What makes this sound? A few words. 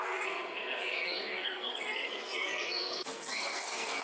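birds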